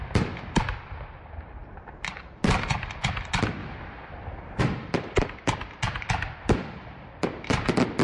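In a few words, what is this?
fireworks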